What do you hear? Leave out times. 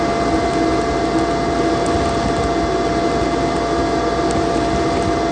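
Steady machine hum with a constant tone, and a few faint ticks over it.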